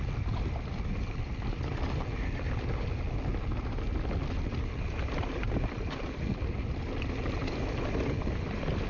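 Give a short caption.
Wind rushing over the microphone of a mountain bike riding a dirt singletrack, mixed with steady tyre noise and frequent clicks and rattles from the 2021 Giant Trance X 29 over the bumps.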